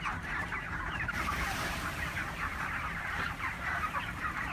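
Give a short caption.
A large flock of broiler chickens clucking and cheeping continuously, with many short calls overlapping.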